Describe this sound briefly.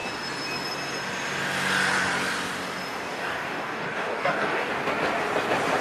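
Hiroshima Electric Railway streetcar running past on street track, with a steady rumble of wheels on rail.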